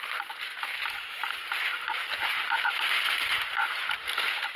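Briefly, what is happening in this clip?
Footsteps crunching through dry fallen leaves, with irregular sharp cracks of twigs and rustling of brush underfoot.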